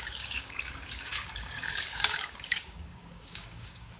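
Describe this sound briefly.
Water splashing and trickling in a paddling pool, stirred by small toy boats moving on it, in irregular small splashes and drips.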